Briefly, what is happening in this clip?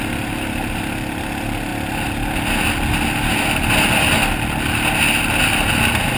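Honda Recon ATV's single-cylinder engine running steadily as the quad travels over rough ground, with wind noise on the helmet-mounted microphone.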